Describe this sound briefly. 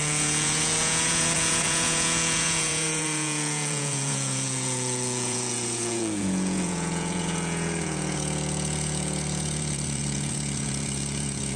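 Portable fire pump's engine running steadily.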